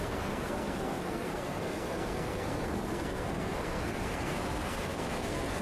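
Steady underwater rushing noise of moving water.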